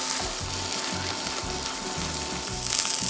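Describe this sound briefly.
Food sizzling steadily in a hot frying pan.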